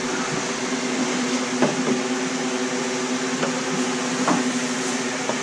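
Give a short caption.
Steady machine hum with several low steady tones, such as a fan or air-conditioning unit makes, with a few light knocks from glass and ceramic pieces being handled.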